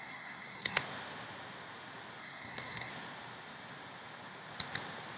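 Sharp clicks from working a computer, in three quick pairs about two seconds apart, over faint room hiss.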